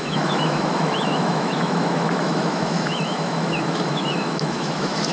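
Outdoor ambience with a bird giving short, wavy chirps several times over a steady background hiss, and one sharp click a little before the end.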